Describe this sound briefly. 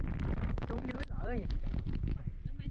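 Wind buffeting the action camera's microphone: a loud, continuous low rumble broken by sudden thumping gusts, with people's voices talking underneath.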